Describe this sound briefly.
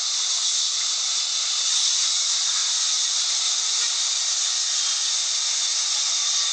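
Sawmill band saw running its blade through a log: a steady, loud hiss with a high whine held on one pitch.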